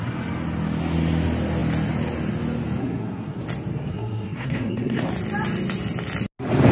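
Stick (arc) welding on a steel housing, crackling and sizzling, densest in the last couple of seconds before a sudden break. After the break, near the end, a louder steady machine noise.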